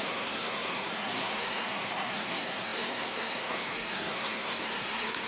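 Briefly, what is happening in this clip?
Shallow creek flowing over rocks and stones, a steady even rush of water.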